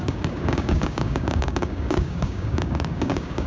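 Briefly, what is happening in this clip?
Fireworks display.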